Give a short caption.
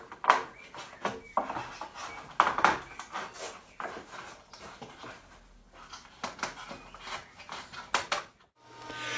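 Oak boards being handled, turned over and laid down on a table: irregular wooden knocks and clatter, some sharp and loud, others faint.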